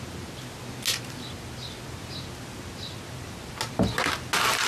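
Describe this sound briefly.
Foil Doritos chip bag crinkling in long bursts as it is squeezed, handled and torn open.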